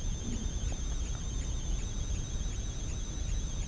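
Room tone: a steady hiss and low hum with a faint, thin high-pitched whine, and no distinct event.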